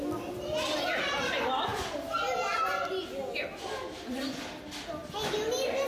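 Children playing and talking with overlapping voices, in a large indoor room.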